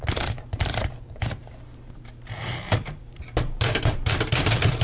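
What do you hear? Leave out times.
Remington Rand Model 1 noiseless manual typewriter.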